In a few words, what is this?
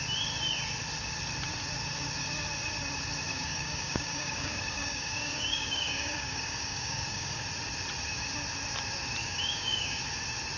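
outdoor ambience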